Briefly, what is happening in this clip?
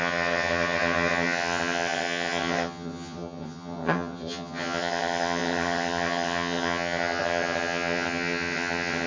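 Electric dog-grooming clippers with a #40 blade running with a steady buzzing hum.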